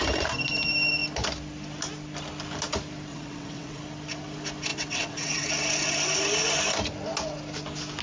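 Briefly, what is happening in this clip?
Panasonic NV-F65 VHS video recorder being loaded with a cassette. First come clicks and knocks of the tape being handled and pushed into the slot.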